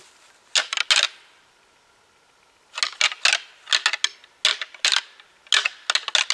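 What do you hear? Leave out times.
A pair of whitetail deer antlers being rattled.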